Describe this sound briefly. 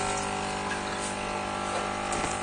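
Aquarium internal power filter running: a steady motor hum with water flowing.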